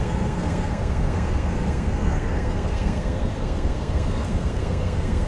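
Steady low rumble of the cruise ship Marina passing close alongside, mixed with wind buffeting the microphone.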